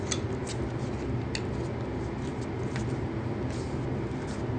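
Scattered light clicks and taps of plastic parts being handled as the red adapter ring is twisted onto a handheld solder paste dispenser's body, over a steady low room hum.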